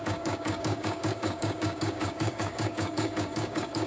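Portable computerised embroidery machine stitching a design: the needle strokes come in a rapid, even rhythm over the hum of its motor. The machine is on a test run after being repaired for its embroidery shifting out of place.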